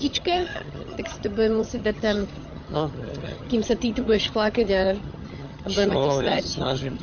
abstract:
here i spent the last day of my childhood, on the day of children, the 1st of june... and i was trying little balls into a net, but couldn't score at all and got a lollipop :: when you were 17 or what? :: there was really something going on that day? :: of course, on the day of children there was always something happening here :: i really didn't know about that :: maybe today not anymore, but back then... :: and you are sure this wasn't in mc donalds? :: no, come on! :: when i was a child i wanted to climb up that stone but i was too small :: and what about today? :: i'm not sure :: if you don't try... come on! :: barbara, you have already been up there? :: yes, recently i even went there with my laptop :: why with your laptop? :: because i was doing some work for university when you were just bumming around :: oh no, i'm always aspiring...